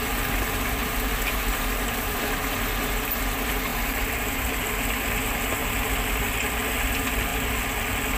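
Steady background room noise: a low hum under a hiss, with a few faint clicks.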